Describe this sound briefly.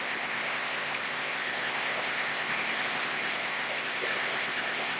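Heavy rain pouring steadily on trees and foliage, a dense, unbroken hiss.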